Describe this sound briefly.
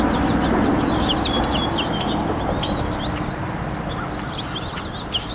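Small songbirds chirping and twittering in short, scattered calls, over a steady low rumble.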